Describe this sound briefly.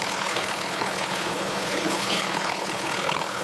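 Helicopter engine and rotor running steadily overhead while it flies an aerial tree-trimming saw on a long line.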